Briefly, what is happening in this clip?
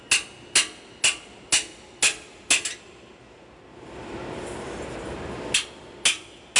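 Hammer blows on metal under a vehicle during gearbox removal.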